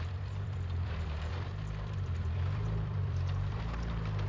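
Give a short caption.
Off-road 4x4's engine running under load, its revs rising and falling as it drives through snow, with a rushing noise of tyres and snow throughout.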